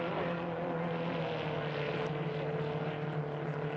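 Engines of small vintage racing hydroplanes running flat out on a race course, a steady loud drone with one engine note falling slightly in pitch over the first two seconds as a boat goes by.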